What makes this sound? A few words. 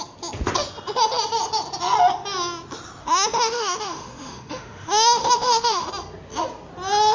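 baby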